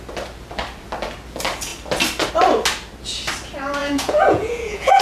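Footsteps on a hardwood floor coming closer, about two to three steps a second and growing louder, followed by voices with a loud exclamation near the end.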